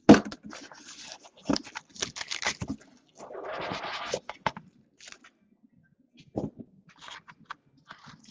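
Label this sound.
plastic wrap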